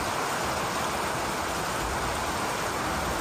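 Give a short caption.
Steady rain falling on grass and trees: a continuous, even hiss with no breaks.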